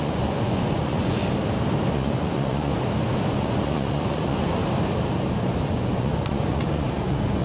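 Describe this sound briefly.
Running noise of a JR West 700-series Rail Star Shinkansen at speed, heard from inside the passenger car: a loud, steady rumble of wheels and air.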